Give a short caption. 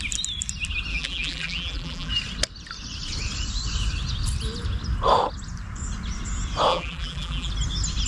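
Songbirds chirping over a steady low rumble, with a hooked largemouth bass splashing at the water's surface.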